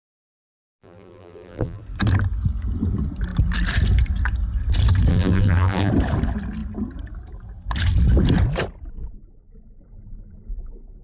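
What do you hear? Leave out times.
Muffled water churning and bubbling around an underwater phone as a swimmer does breaststroke, in loud surges with each stroke. It fades to a faint gurgle.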